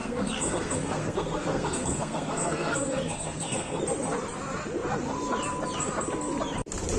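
A flock of domestic pigeons cooing and flapping their wings as they feed, with many short high chirps from other birds. The sound cuts off abruptly near the end.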